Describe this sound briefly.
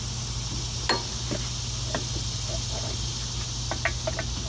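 Scattered metal clicks and knocks as a new hydraulic cylinder is handled and fitted onto a trencher's backhoe arm.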